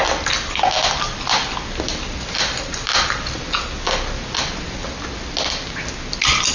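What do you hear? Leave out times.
Close-miked eating sounds: chewing and biting into a large meatball and rib meat, with the odd clink of a fork on the plate.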